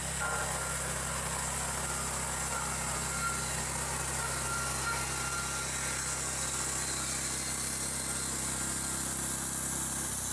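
Gas-engine band sawmill running under load as its blade cuts along an eastern white cedar log: a steady engine drone under the high hiss of the band blade in the wood.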